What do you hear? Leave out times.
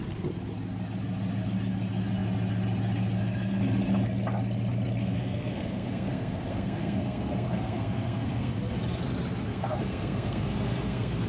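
Engines of classic cars and hot rods (a late-1960s Ford Mustang fastback, a Cobra-style roadster, a 1930s-style coupe hot rod) running at low speed as the cars drive past one after another, with a steady low engine note.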